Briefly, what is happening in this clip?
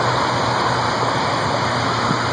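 Steady rushing noise with a low hum underneath, even in level, with no thunderclap or other distinct event.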